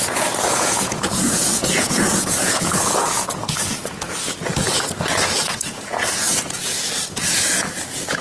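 Hands rubbing and pressing foil-faced sound-deadening mat onto the underside of a stainless steel sink: faint irregular scrapes and crinkles.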